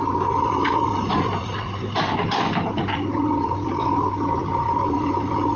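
JCB 3DX backhoe loader's diesel engine running under load with a steady whine as the backhoe arm digs, with several sharp knocks in the first three seconds, the loudest about two and a half seconds in.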